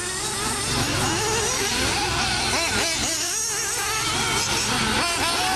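Several 1/8-scale nitro off-road buggy engines, an Xray 808 among them, revving up and down as the buggies race. Their high whines rise and fall and overlap.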